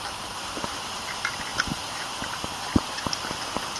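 Scattered small clicks and knocks of hands working the seat-pad clip loose on a Radio Flyer 4-in-1 trike, with one sharper knock about three seconds in, over a steady outdoor hiss.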